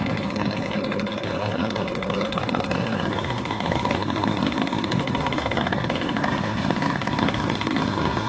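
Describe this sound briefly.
ESP 34 two-stroke petrol engine of a 1/5-scale RC buggy running on its first start, idling a little rough because it is set very rich and still burning off assembly oil.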